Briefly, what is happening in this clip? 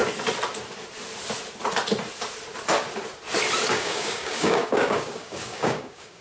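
Cardboard motherboard packaging being handled: the inner box is pulled out of its outer cardboard sleeve with scattered rustles, scrapes and knocks.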